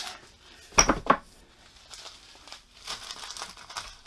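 Kitchen dishes and cookware being handled: two sharp clinks about a second in, the loudest sounds, amid rustling.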